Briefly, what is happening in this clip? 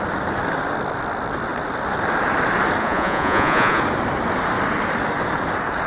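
Onboard sound of a Dynam Hawk Sky electric RC plane in flight: its brushless motor and 6x4 propeller running, mixed with wind rushing over the camera's microphone.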